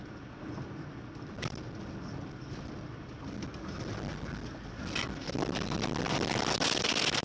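Car interior road and engine noise on a rough country road, with a couple of sharp knocks. From about five seconds in, a loud, rough, crackling rumble builds as the car runs off the road into the roadside grass and brush.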